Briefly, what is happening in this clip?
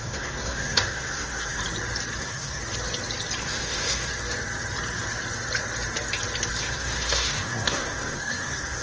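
Kitchen tap running steadily into a stainless-steel sink while a sponge and hand scrub the soapy basin, with scattered small knocks and rubs over the water.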